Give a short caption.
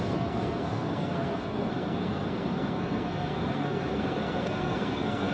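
Alstom Citadis electric tram pulling into a stop and braking to a halt.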